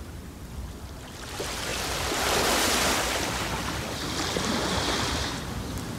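Sea waves on a shore: one wave swells up and breaks about two and a half seconds in, then washes back with a higher hiss.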